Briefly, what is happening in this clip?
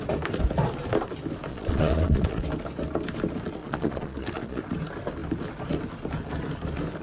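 A flock of homing pigeons cooing, with bursts of wing-flapping as birds take off and land at the loft's landing board.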